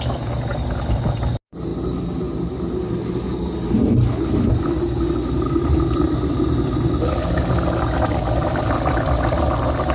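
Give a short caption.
Pot of soup broth at a rolling boil, a steady bubbling hiss.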